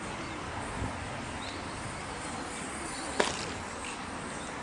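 A thrown baseball landing in a leather glove during a game of catch: one sharp pop about three and a half seconds in, over steady outdoor background noise.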